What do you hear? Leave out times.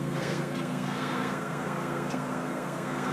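A steady, even mechanical hum, with a few faint clicks on top.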